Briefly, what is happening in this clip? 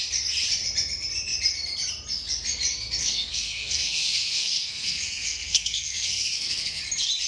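A large flock of lovebirds chattering together: dense, continuous high-pitched chirping from many birds at once.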